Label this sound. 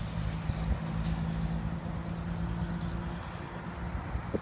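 truck engine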